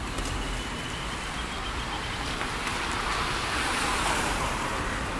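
Steady street noise of passing traffic, with wind buffeting the microphone; it grows louder about three and a half to four and a half seconds in.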